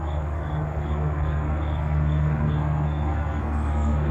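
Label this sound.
insects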